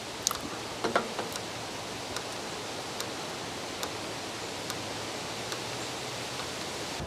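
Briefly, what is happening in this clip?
Hand grease gun being worked on a grease fitting at a front-end loader arm's pivot: scattered clicks and handling sounds over a steady background hiss.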